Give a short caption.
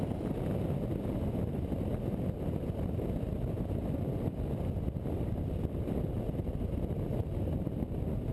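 Motorcycle cruising at a steady speed on an open road, its engine drone mixed with heavy wind rumble on the bike-mounted microphone.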